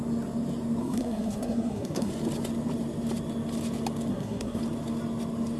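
Vehicle engine idling steadily, heard from inside the cab as an even hum, with faint scattered clicks.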